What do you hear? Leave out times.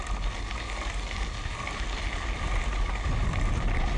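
Tyres rolling over a gravel-and-dirt track, with wind rumbling on the microphone of a camera mounted on the moving vehicle.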